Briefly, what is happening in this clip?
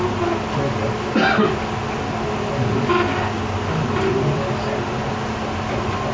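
Vector 3 3D printer running faintly while printing.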